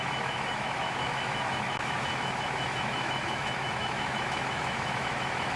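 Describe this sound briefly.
Fire truck diesel engine running steadily.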